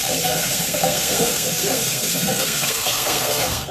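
Kitchen pull-down faucet running a steady stream into a white farmhouse sink, splashing over a hand held under it, shut off near the end.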